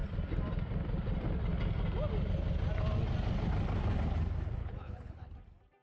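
A small open off-road vehicle with riders aboard driving on a gravel track, heard over a heavy low rumble; the sound builds toward the middle and fades away near the end.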